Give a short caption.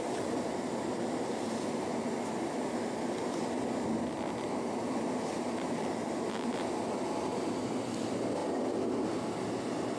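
Steady running noise inside a moving passenger train carriage: the rumble of wheels on the rails.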